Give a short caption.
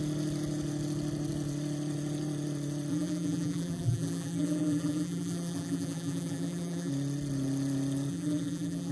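McLaren F1 GTR's BMW V12 engine idling steadily with the car stationary.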